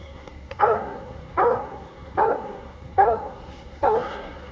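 A coon dog barking steadily at the tree, about one bark every 0.8 seconds: a treed bark, the sign that the dog has a raccoon up a tree, which the hunters take for a den tree.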